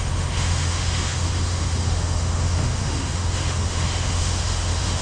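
Pressure washer running steadily with a constant low hum, its water spray hissing against a truck topper's shell as it is washed after sanding.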